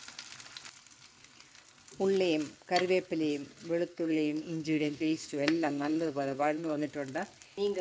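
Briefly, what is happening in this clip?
Shallots, curry leaves and ginger-garlic paste sizzling in hot coconut oil in a clay pot, stirred with a steel ladle.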